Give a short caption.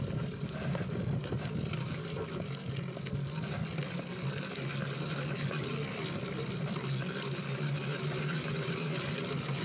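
Two-stroke motorized-bicycle kit engine running under way, with an uneven, fluctuating buzz.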